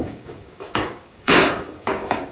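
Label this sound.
muffler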